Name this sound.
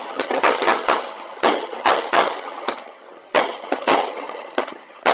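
fireworks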